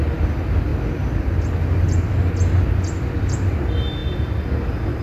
Cl. 170 ##12-2 a, Bogotá, Colombia - PARK. MONDAY 5:00PM
Park near 170th Street. Birds can be heard singing, cars, trucks and motorcycles pass in the background. Car alarms are heard, heavy ambient noise. Car alarm sound in the background, at the end a plane passing.
Región Andina, Colombia, 27 May 2021, 05:00